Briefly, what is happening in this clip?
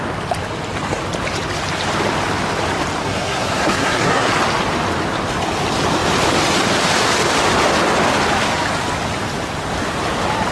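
Small sea waves washing over a rocky, seaweed-covered shore.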